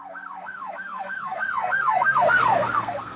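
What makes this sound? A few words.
ambulance siren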